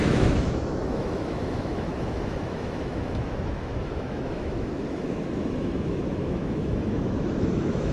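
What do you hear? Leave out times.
Surf breaking and washing up a sandy beach, with wind buffeting the microphone.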